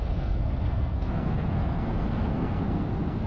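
Strong wind buffeting the microphone with a steady low rumble, over the wash of breaking surf.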